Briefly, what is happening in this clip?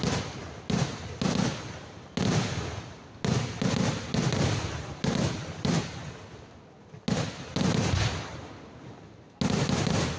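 Kerala temple-festival fireworks (vedikettu).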